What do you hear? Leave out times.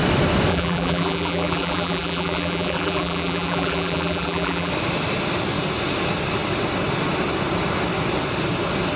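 Panavia Tornado's twin Turbo-Union RB199 turbofan engines running on the ground: a loud, steady jet noise with a constant high-pitched turbine whine over it.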